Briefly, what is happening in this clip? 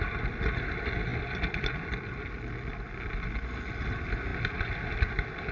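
Lionel toy train running on three-rail metal track, heard from a camera riding on it: a steady rumble and rattle of wheels on the rails with scattered clicks.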